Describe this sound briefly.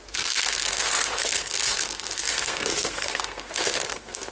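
Clear plastic wrapping around a new quartz room heater crinkling and rustling in irregular bursts as the heater is handled and turned.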